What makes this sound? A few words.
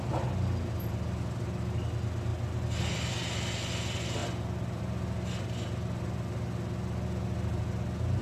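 ATV engine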